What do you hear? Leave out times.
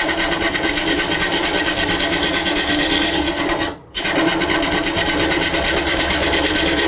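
Carbide-tipped hollowing tool on an articulated hollowing arm scraping inside a slowly turning block of hard, dry wood on a lathe, small nibbling cuts. It is a steady rasping cut that drops off briefly several times as the cut pauses.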